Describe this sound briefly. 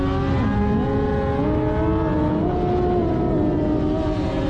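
Sport motorcycle engine running hard at speed, its pitch rising and falling as the rider works the throttle and gears through the bends, with wind and road noise.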